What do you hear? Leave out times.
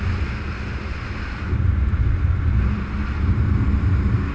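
Sport motorcycle riding with wind rushing over the microphone and a low engine rumble.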